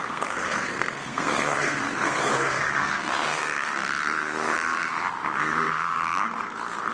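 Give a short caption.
Motocross dirt bike engines revving on the track, their pitch rising and falling again and again as the riders accelerate and shift.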